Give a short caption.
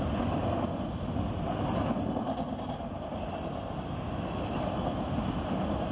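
CSX freight train's autorack cars rolling past at speed: a steady, loud rumble of steel wheels on the rails, with irregular clacks as wheels cross rail joints.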